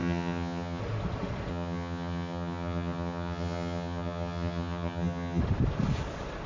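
Trucks and cars idling at a railway crossing, with a short air-brake hiss about three and a half seconds in and another near the end.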